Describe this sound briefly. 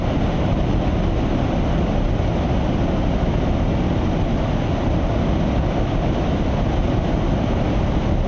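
White water rushing and churning fast through a hydro dam's outflow: a loud, steady rush with a heavy low rumble that does not let up.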